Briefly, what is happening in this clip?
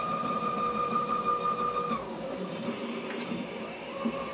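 Router motor spinning as the spindle of a homemade CNC mill, running with a steady high whine while the bit cuts into a pine board.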